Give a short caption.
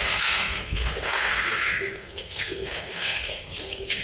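Plastic fruit-wrapping bags crinkling and rustling in irregular bursts as a hand handles and pulls them open among the branches, with leaves rustling along with them.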